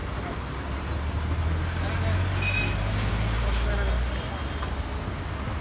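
Busy street traffic noise with a vehicle engine's low rumble, heaviest in the middle and easing off about four seconds in, and faint voices in the background.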